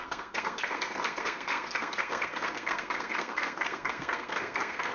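A small audience applauding: many hands clapping in a dense, steady patter that breaks out suddenly.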